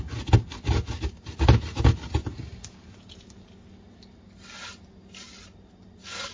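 Zucchini being grated on a stainless steel box grater: quick rasping strokes for about three seconds, then the grating stops, leaving a few faint short scrapes.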